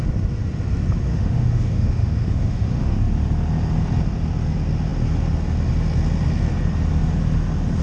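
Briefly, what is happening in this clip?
ATV engine running steadily while riding: a constant low drone.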